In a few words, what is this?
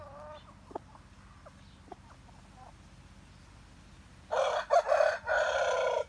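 rooster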